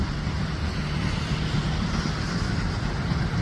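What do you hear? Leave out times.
A train led by the CT273 steam locomotive approaching.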